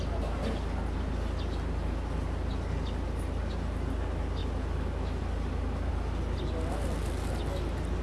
Birdsong sound, Sitting beside the road, Quiet little town, Traffic Sound, Very hot weather
Zoom H2n MS+XY